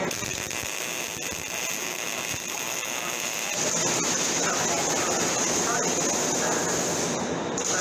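MIG welding arc crackling steadily for about three and a half seconds, starting about three and a half seconds in and stopping just before the end. Before the arc is struck there is a quieter steady noise with a thin high whine.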